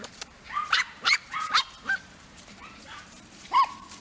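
Dog yipping: a quick run of short, high yaps about a second in, then a louder single yip near the end.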